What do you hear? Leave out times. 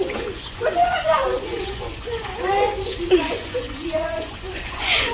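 Water splashing in a swimming pool as a small child paddles and kicks in a float vest, with voices talking throughout, a child's among them.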